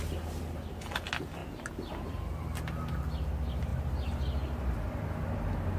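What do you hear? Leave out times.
Birds chirping in short, scattered calls over a steady low hum, with a few sharp clicks.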